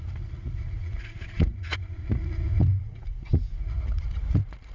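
Steady low motor hum, the winch hauling a bungee jumper back up on the cord, with irregular knocks and rubs on the body-worn camera.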